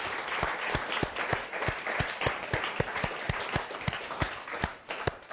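Audience applauding, with one person's claps close to the microphone standing out at a steady three or so a second. The applause thins and dies away near the end.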